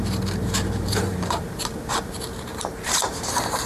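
Small scissors snipping through a printed paper kit sheet: a run of short, irregular snips, the two loudest near the end.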